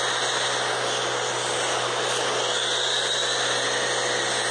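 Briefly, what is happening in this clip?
Electric radio-controlled model cars racing on an indoor carpet track, their motors whining up and down in pitch as they accelerate and brake, over a steady low hum.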